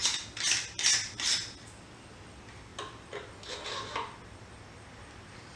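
Metal screw threads rasping as a 0.5x focal reducer is twisted onto the NexImage 5 camera's nosepiece, about two scraping strokes a second. The strokes stop a little over one and a half seconds in. A few small metallic clicks and a brief rattle follow as the camera is seated.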